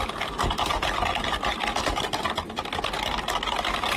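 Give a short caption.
Keyboard keys tapped rapidly in runs of clicking keystrokes, with short pauses between the runs.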